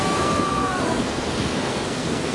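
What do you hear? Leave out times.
Ocean surf breaking and washing over a rocky shore, a steady rushing wash.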